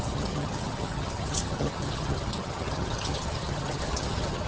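Rain falling steadily, with scattered sharp ticks of single drops landing close by, as the shower begins to let up.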